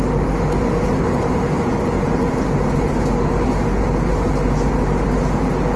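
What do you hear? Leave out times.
Steady jet-engine and airflow noise inside the cabin of an Airbus A321neo, a constant low rumble and hiss with a faint hum.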